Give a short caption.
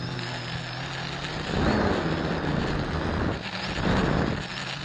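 Quadcopter's electric motors and propellers droning, heard from a camera mounted on the airframe.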